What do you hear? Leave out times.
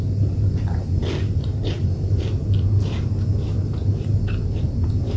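Crisp vanilla wafer cookie being bitten and chewed.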